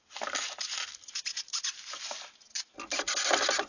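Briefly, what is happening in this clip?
Cordless drill boring and driving screws into a softwood frame.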